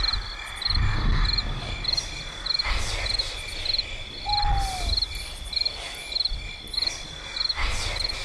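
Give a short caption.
Crickets chirping in a steady, evenly spaced rhythm, with a few short falling hoot-like calls and a deep rumble underneath that comes and goes.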